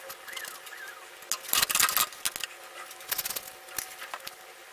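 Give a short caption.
Light clicks and knocks of thin wooden strips being handled and set down on a wooden workbench.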